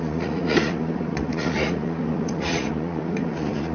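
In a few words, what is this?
handling noise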